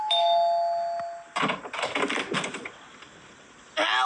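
Two-note ding-dong doorbell chime, the second note lower, ringing out and fading over about a second and a half. A brief stretch of indistinct, muffled sound follows.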